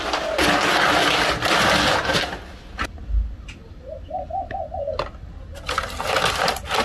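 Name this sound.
firewood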